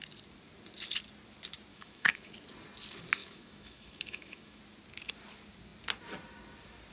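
A small plastic owl-shaped toy being handled and pulled apart: faint, scattered plastic clicks and rustles, with sharper clicks a little over a second in, a little over two seconds in and about six seconds in.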